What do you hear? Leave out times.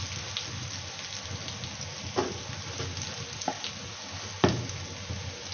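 Diced vegetable pieces frying in oil in a kadhai, a steady sizzling hiss.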